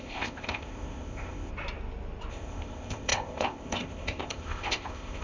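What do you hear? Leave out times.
Irregular sharp metallic clicks and taps, some in quick clusters, from hand tools working the flare-nut fittings on an air conditioner outdoor unit's service valves, over a steady low hum.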